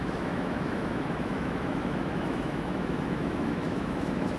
Auf dem Balkon. 23. Stockwerk.
Berlin, Germany, 8 June 2003, 00:12